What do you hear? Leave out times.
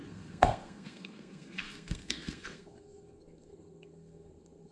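Border collie gnawing a hemp rope toy.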